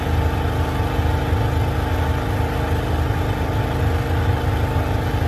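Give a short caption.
Engine of an Easy Kleen Magnum 4000 hot-water pressure washer running steadily under load, driving its pump. Over it comes the hiss of water jets from a Mosmatic flat surface cleaner working over concrete.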